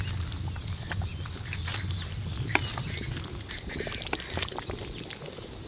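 Metal ladle stirring and scraping thick fish-head curry gravy in an iron kadai over a wood fire: scattered sharp clicks and scrapes over a low steady rumble.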